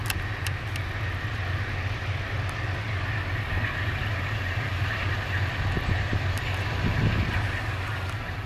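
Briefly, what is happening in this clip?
Freight train hauled by diesel-electric locomotives approaching: a steady low engine rumble that grows louder as it nears, with a few sharp clicks along the way.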